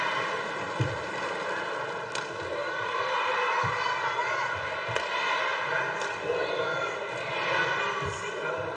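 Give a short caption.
Badminton rally.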